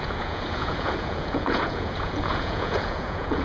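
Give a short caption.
Small sea waves lapping and splashing right against a microphone at the water's surface, with irregular sloshes over a steady hiss of water and wind on the microphone.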